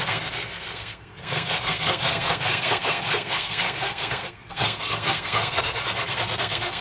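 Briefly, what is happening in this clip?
Steel wool scourer scrubbing baking soda paste over burnt-on grease on an oven floor: a continuous scratchy rubbing made of quick back-and-forth strokes, with light pressure.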